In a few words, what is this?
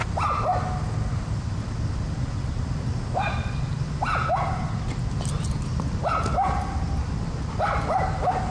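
dog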